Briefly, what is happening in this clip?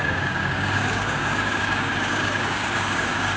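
Vintage Ford farm tractor's four-cylinder engine running steadily at low speed as it drives past.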